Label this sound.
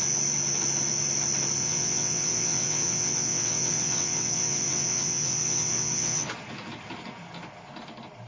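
machine spindle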